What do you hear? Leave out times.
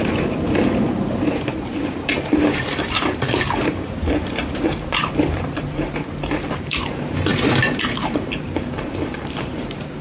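A bite of battered, fried onion ring being chewed close to the microphone: quiet chewing with scattered, irregular crunches and mouth clicks.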